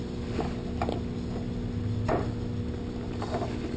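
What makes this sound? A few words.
pliers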